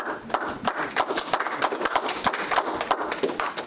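Applause from a small group of people: many quick, irregular claps that begin just after the start and die away near the end.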